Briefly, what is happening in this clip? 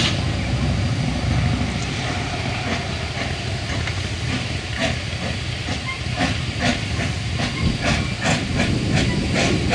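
Narrow-gauge steam locomotive hissing steam.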